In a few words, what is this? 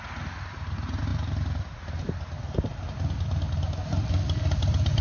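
motorcycle engine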